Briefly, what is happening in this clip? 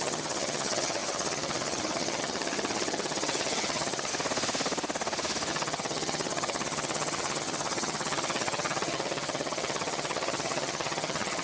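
Sikorsky VH-60 Night Hawk helicopter running on the ground: a steady, even noise of its twin turbine engines and turning rotor, with no change in pitch or level.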